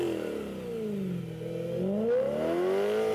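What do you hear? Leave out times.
BMW E92 M3's 4.0-litre V8 running through a Remus race exhaust.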